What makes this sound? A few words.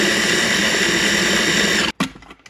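food processor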